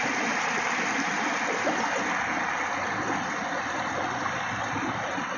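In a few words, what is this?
river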